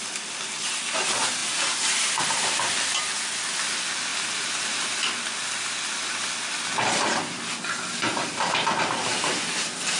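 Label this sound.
frying food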